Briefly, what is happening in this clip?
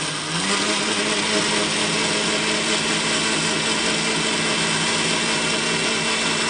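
Countertop blender running at full speed, blending strawberries, milk and yogurt into a smooth drink.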